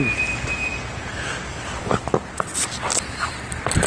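Footsteps crunching in snow: a few irregular, faint crunches in the second half.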